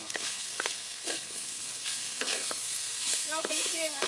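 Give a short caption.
Crocodile meat frying in hot oil in a pan, sizzling steadily, while a spatula stirs it with repeated scrapes and knocks against the pan.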